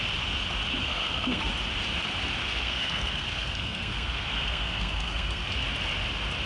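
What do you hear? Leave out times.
Steady rain pouring down on the street and parked cars, an even hiss that does not let up.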